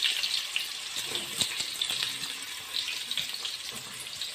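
Sliced onions sizzling and crackling in hot oil as they are stirred, freshly added and being fried towards golden brown. The sound cuts out for a moment near the end.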